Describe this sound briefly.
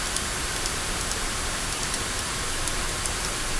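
A few faint, scattered clicks from working a computer's mouse and keys, over low room hiss.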